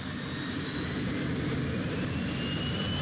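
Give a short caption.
Twin Williams FJ44 turbofan engines of a Cessna Citation CJ2+ business jet running with a steady whine.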